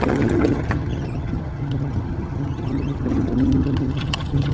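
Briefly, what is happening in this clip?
Electric e-bike hub motor whining under power, its pitch rising and falling with speed, over steady riding rumble with a few sharp knocks.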